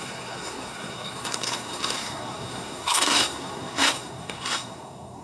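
Bites into crispy fried food: one loud crunch about three seconds in, then two softer crunches a second or so apart as it is chewed.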